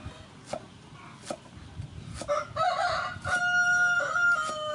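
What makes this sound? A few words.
rooster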